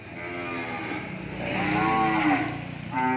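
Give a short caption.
Cattle being loaded onto a livestock truck mooing repeatedly.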